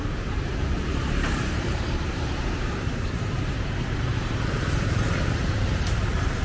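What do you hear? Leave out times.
Street traffic.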